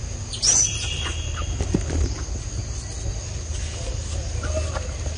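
Forest ambience: a steady high-pitched insect drone over a low rumble. About half a second in, a brief shrill animal call rings out, the loudest sound here, followed by a few small knocks and rustles.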